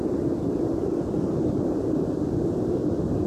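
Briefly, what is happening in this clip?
Steady beach ambience: a continuous rushing noise of sea surf and wind, even throughout, with no separate events.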